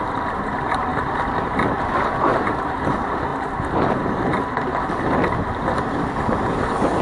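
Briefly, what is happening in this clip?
City traffic and road noise heard from a moving bicycle, with wind on the microphone.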